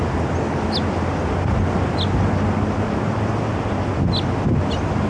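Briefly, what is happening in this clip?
Outdoor background of wind and traffic noise.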